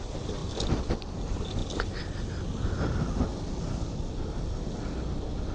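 Wind rushing over the microphone of a moving motorbike: a loud, steady low rumble, with the bike's engine and road noise beneath it.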